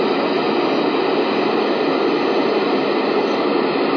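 Steady hiss of a Malahit DSP2 SDR receiver's speaker in FM mode on the 70 cm band, its squelch open with no signal coming in.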